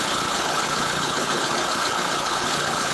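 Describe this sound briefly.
Vehicle engine idling steadily: an even low hum under a constant hiss.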